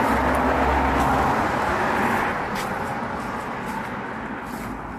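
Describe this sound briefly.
A vehicle driving past on the street.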